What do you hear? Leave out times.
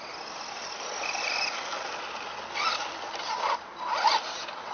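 ECX Circuit 1:10 four-wheel-drive electric RC stadium truck driving on grass and dirt, its motor and drivetrain giving a high whine. It starts loud.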